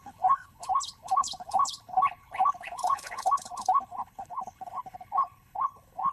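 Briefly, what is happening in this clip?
White-breasted waterhen calling repeatedly.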